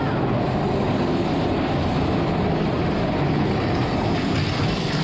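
Roller-coaster mine-train cars running along the track with a steady rumble.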